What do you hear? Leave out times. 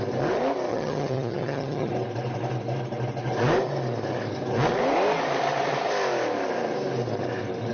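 Ford Fox-body Mustang's modified engine and exhaust blipped repeatedly from idle.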